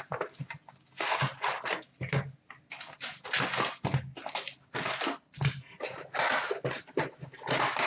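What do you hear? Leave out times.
A cardboard hobby box of 2016-17 Upper Deck SP Authentic hockey cards being torn open and its card packs pulled out and handled.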